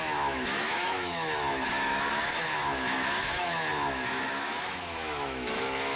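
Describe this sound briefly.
OSSA 250 Monocasco racing motorcycle's single-cylinder two-stroke engine running and being blipped over and over.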